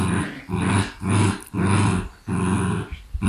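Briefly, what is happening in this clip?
Two Shiba Inus, an adult and a puppy, play-growling while tugging a rope toy between them: runs of low growls broken by brief pauses for breath.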